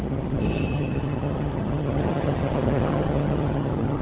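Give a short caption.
City street traffic noise: a steady low rumble of vehicles.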